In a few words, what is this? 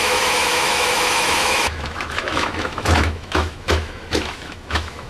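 wash bag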